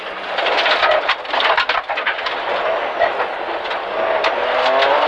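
BMW E30 325i rally car on an unpaved stage, heard from inside the cabin: a constant clatter and rattle of knocks from the rough surface and the car's body. Under it the 2.5-litre straight-six engine is running, its pitch climbing in the last second or so as the car accelerates.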